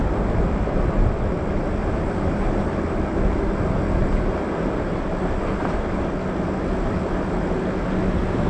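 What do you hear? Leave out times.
Riding a Lyric Graffiti e-bike: a steady rush of wind and tyre noise.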